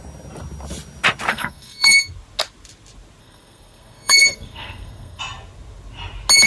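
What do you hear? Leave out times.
A ZOHD MK2 30A ESC, just connected to its battery with the throttle at full, beeping through the brushless motor: a click as the battery plugs in.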